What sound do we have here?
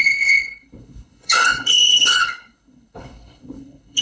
Sound effects > Other mechanisms, engines, machines
METLFric-Samsung Galaxy Smartphone, CU Movements, Squeaks, Squeals Nicholas Judy TDC
Metal movements, squeaks and squeals.
squeak, Phone-recording, squeal, movement, metal